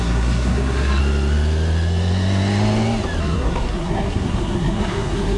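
BMW K1600B's inline-six engine pulling away under throttle, its pitch rising steadily for nearly four seconds, then falling off and running on at a steady, lower pitch.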